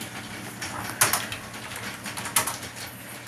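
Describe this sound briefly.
Scattered light taps and clicks from handling.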